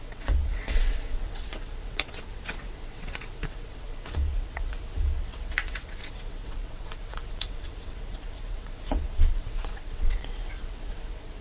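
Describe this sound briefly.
2016 Panini Select football cards being handled and sorted by hand: scattered light clicks and flicks of card edges, with a few soft low thumps.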